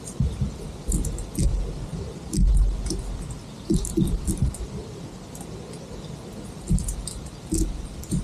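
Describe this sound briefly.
European robin pecking at a fat-filled coconut-shell feeder close to the microphone: irregular sharp taps and knocks, some with a dull thud.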